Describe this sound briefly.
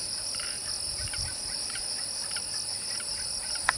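Steady, high-pitched chorus of insects: a continuous shrill drone in two pitches that never lets up, with faint scattered calls beneath it.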